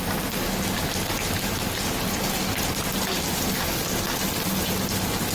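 Hot cooking oil sizzling and crackling steadily in a pan, a dense spatter of fine pops.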